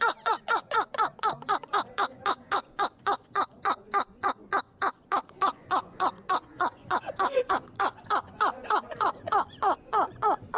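A dog yelping over and over in short, even cries, about four a second, each falling in pitch, with a longer cry near the end. It is the sound of a dog protesting while its foreleg is held and treated.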